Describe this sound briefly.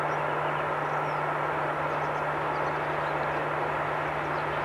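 Diesel locomotive hauling a container freight train, approaching from a distance: a steady low engine hum and rumble grow gradually louder as it nears, with faint bird chirps early on.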